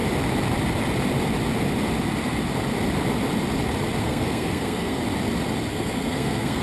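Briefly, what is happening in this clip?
Motorized hang glider (trike) in flight: its engine and propeller drone steadily under a loud rush of wind over the open-cockpit microphone.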